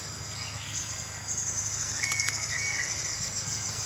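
Outdoor ambience with insects trilling in a fast, even, high-pitched pulse that starts about one and a half seconds in. There are a few short falling chirps near the start and two short arched chirps about two seconds in, over a steady low hum.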